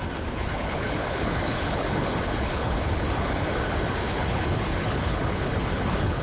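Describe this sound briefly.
Strong wind buffeting the microphone outdoors: a loud, steady rushing noise, unsteady in the low end, with no tones or rhythm.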